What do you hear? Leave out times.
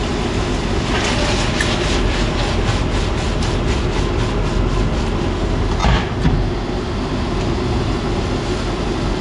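A steady appliance hum runs throughout while a silicone spatula stirs and scrapes linguine in a stainless steel pan on an induction cooktop.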